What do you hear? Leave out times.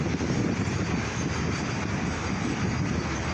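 Container freight train wagons rolling past on an elevated track: a steady rumble of steel wheels on rails.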